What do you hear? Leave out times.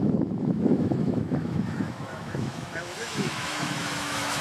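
Engine and propeller of a 70-inch Slick radio-controlled aerobatic model airplane flying overhead.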